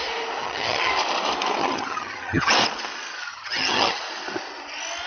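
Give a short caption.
Kyosho Scorpion RC buggy's brushless motor whining up and down in pitch with the throttle, over the rush of its tyres on tarmac.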